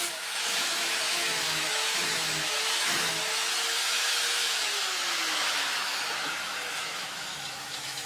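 Electric power tool running against a wooden flag pole, stripping the polyurethane finish down to bare wood: a loud abrasive hiss over a motor hum whose pitch dips several times and sags lower about four and a half seconds in.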